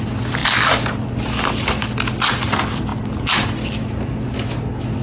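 Scissors cutting paper: about five short, sharp snips spaced irregularly, stopping about three and a half seconds in.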